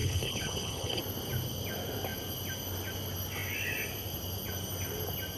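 Forest ambience: a steady, high-pitched insect drone with a run of short falling chirps repeating a few times a second, and a brief warbling call about three and a half seconds in.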